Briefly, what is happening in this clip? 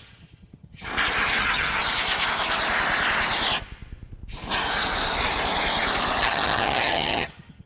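Aerosol can of Soudal expanding polyurethane foam spraying.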